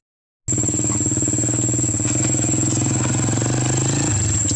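An engine running steadily at an even pitch, after a brief cut-out of all sound just after the start. A thin steady high whine runs above it.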